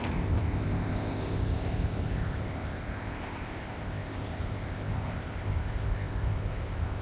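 Road traffic passing along a busy street: a steady low rumble of engines and tyres that swells and fades as vehicles go by.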